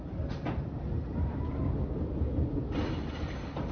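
Wooden roller coaster train rumbling as it rolls out of the station, with a sharp click about half a second in. About three seconds in a louder rattling clatter sets in as the train reaches the chain lift hill.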